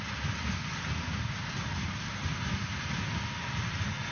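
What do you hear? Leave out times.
Case CX100 tractor running steadily under load while pulling a Claas Dominant small square baler through the hay, the tractor engine and baler working together.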